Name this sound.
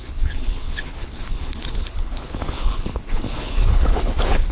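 ice auger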